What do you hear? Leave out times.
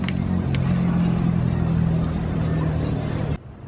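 Metal spatula and ladle stirring curry filling in a large steel wok.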